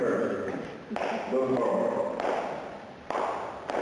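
Four sharp hand claps about a second apart, beating time for a rhythm exercise, with a man's voice speaking between the first ones.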